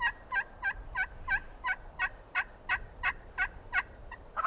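A long series of hen turkey yelps blown on a turkey call, about three evenly spaced notes a second, answering a gobbler to draw him in. A Merriam's gobbler's rattling gobble cuts in right at the end.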